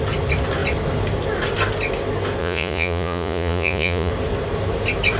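Young yellow-vented bulbul (trucukan) giving short, high chirps, single or in pairs, about two a second, over a steady low hum.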